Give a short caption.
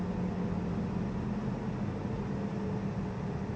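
Road and engine noise heard from inside a moving car: a steady hum over tyre noise that drops gradually as the car slows.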